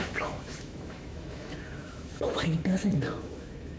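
A woman speaking softly, partly in a whisper, close to the microphone.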